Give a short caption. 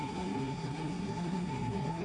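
Jet airliner cabin noise heard at a window seat over the wing: a steady loud rush of engine and air noise with a constant whine.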